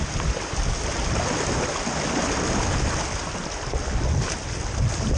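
Fast creek water rushing steadily around a solo open canoe running small rapids, with paddle strokes in the water. A few short low thumps come near the end.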